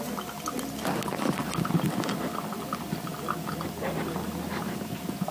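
Thin stream of hot water from a stainless gooseneck kettle trickling onto coffee grounds in a gold mesh filter: a faint, soft crackling pour with scattered light clicks.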